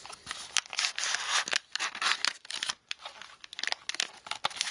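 Small cardboard box being opened and a plastic anti-static bag pulled out and handled: irregular crinkling and rustling with sharp clicks and scrapes of card.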